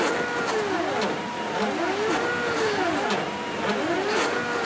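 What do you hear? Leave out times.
NEMA 23 stepper motors of a CNC-converted Sieg X2 mini mill whining as the axes run a G-code program.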